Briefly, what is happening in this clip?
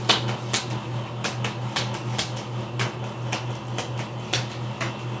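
Tarot cards being shuffled by hand: a quiet, irregular stream of soft card clicks and snaps, over a steady low hum.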